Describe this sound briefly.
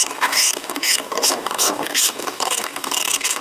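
Cordless drill driving small screws into thin plywood panels, a rapid run of short clicking bursts.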